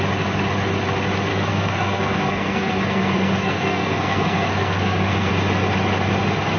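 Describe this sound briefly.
Kubota DC-70 combine harvester running steadily as it works through a rice field: a constant diesel engine hum under the noise of its cutting and threshing machinery.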